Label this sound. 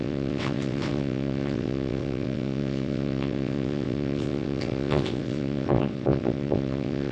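hammering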